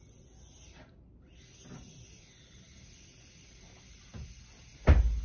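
Steady high hiss of water spraying from a garden hose, which cuts out for about half a second just after half a second in and then resumes. A single loud thump about four and a half seconds in.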